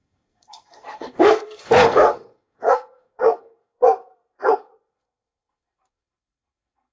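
A dog barking: a couple of faint sounds, then two loud barks, the second one longer, followed by four shorter, evenly spaced barks that stop about four and a half seconds in.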